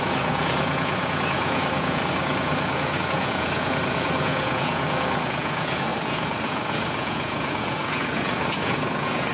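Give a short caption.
Sonalika tractor's diesel engine running steadily as the tractor drives along, heard from the driver's seat.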